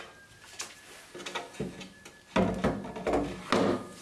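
Clicks, rattles and knocks of a 12 V sealed lead-acid battery being handled, its spade connector pushed on, and then set down into a sheet-metal battery tray. A run of heavier knocks comes in the second half, and one sharp knock near the end is the loudest.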